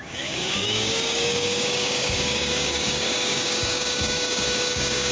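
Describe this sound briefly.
Electric air blower switched on to force air through a hose and pipe into a homemade furnace.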